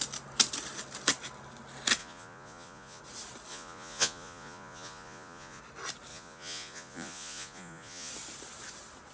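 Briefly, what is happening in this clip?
A cardboard shipping box being opened by hand: scattered sharp clicks and crackles of cardboard and packaging.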